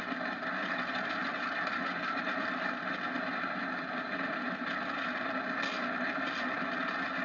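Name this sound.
go-kart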